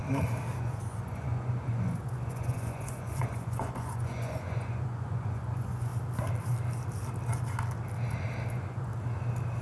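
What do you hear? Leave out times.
Chef's knife slicing a cooked steak on a wooden end-grain cutting board: faint sawing strokes with now and then a light knock of the blade on the wood, over a low steady hum.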